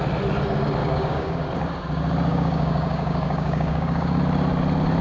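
Harley-Davidson Heritage Softail's V-twin engine idling steadily while the bike waits at a traffic light. About two seconds in the sound dips briefly, then runs on a little louder.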